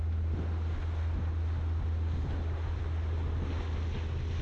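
A small aluminium tinny under way on its outboard motor, with a steady low drone and water rushing past the hull. Wind buffets the microphone throughout.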